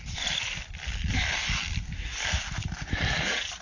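A climber breathing hard at high altitude: hissy breaths in a steady rhythm of about one a second, with low thumps of wind and movement on the microphone.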